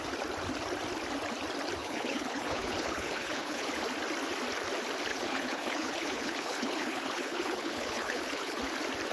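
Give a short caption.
Small brook flowing: a steady, unbroken rush and babble of water.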